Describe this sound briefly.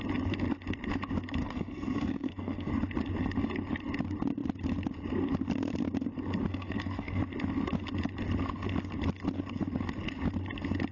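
A trail bike's motor running hard along a rough single track. Its pitch rises and falls as the throttle and speed change, over constant rattling and knocks from the bike bouncing across the ground.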